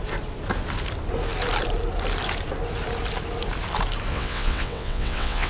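Raw wild boar meat chunks squelching and slapping wetly as they are mixed and pressed by hand in a stainless steel tray, in many short, irregular smacks.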